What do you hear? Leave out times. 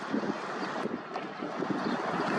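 Wind buffeting the microphone, with small waves washing over a shallow tidal sandbar.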